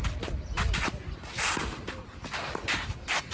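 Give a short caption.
Tennis racket hitting the ball during a groundstroke drill.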